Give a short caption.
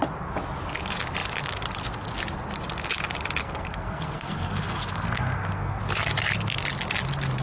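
Water heating in a stainless steel camping kettle over an alcohol stove as it nears the boil: a low steady hum with irregular crackling and ticking.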